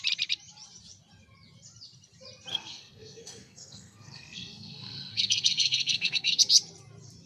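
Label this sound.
songbird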